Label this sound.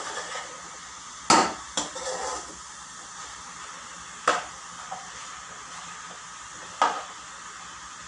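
spatula stirring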